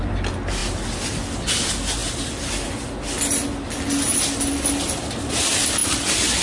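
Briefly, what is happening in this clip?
Plastic bag rustling in several short bursts.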